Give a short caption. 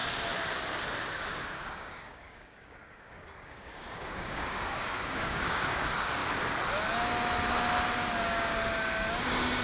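Multiplex FunJet electric RC jet in flight, heard from aboard: heavy wind rush on the microphone with the brushless motor and propeller whining, its pitch gliding and holding as the throttle changes.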